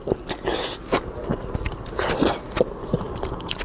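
Biting into and chewing a soft braised pork-skin roll, with a run of irregular mouth clicks and squelches.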